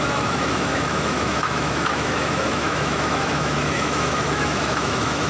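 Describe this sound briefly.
Banana washing line running: its conveyor belts and drive motors make a continuous, even mechanical drone with a steady whine over it.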